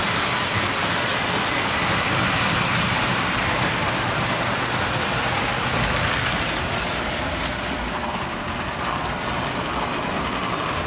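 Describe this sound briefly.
Double-headed Lionel postwar O-gauge steam locomotives pulling freight cars on three-rail track: a steady whir of the motors and wheels. It swells louder and fades as the train passes close by.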